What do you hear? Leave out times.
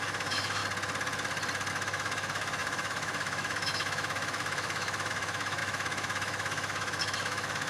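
Steady mechanical running noise, unchanging in level and pitch.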